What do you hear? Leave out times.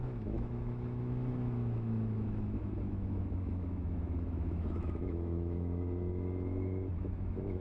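Honda CBR1000RR Fireblade's inline-four engine heard from the rider's seat. It pulls steadily at low speed.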